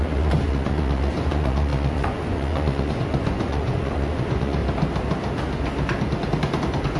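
Hand-cranked pasta machine turning as a sheet of noodle dough is rolled through it: a fast run of faint ticks from its gears and rollers over a steady low hum.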